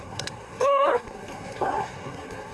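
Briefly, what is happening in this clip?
Steady background of water moving around a drifting boat.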